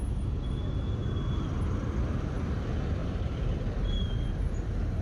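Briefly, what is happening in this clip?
A heavy MAN articulated truck passing close by, its engine and tyres giving a steady heavy rumble over general road traffic that includes motorcycles.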